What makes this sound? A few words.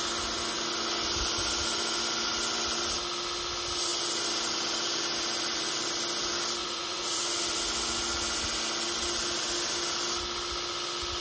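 belt grinder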